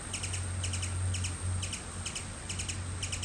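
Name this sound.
hummingbird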